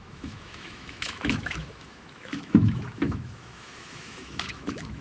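Small rowboat being rowed with wooden oars: three strokes about a second and a half apart, each with a knock and a swish of water.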